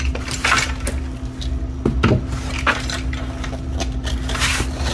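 Handling noise from a cardboard shipping box being moved about on a tabletop: a scattering of light taps and knocks, a few seconds apart, over a faint steady hum.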